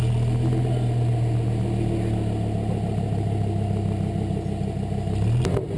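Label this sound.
car engine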